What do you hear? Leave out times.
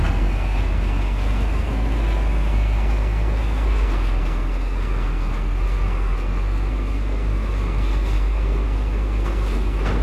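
Hino box truck's diesel engine running as the truck drives slowly up a ferry loading ramp: a steady, loud, deep rumble.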